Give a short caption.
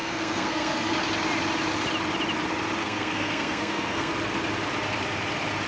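Large diesel engine idling steadily, an even low hum.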